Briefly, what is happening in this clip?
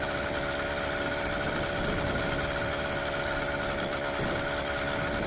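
Small 80cc two-stroke motorized bicycle engine running steadily under way.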